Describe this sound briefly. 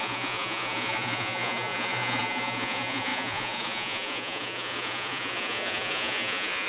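Portable table saw running while its blade rips a long 3/4-inch-wide runner strip against the fence.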